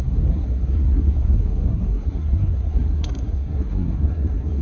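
Steady low rumble of an MG Hector SUV driving: road and engine noise, with one brief tick about three seconds in.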